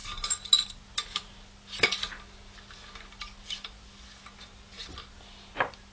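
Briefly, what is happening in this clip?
Steel motorcycle fork parts, the damper rod and piston and the chrome fork tube of a Yamaha XS1100 front fork, clinking and rubbing against each other as the damper is fed down through the fork leg.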